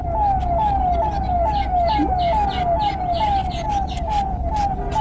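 A steadily repeated falling, whistle-like call, about three notes a second, each note sliding down in pitch, which is typical of a forest insect or bird.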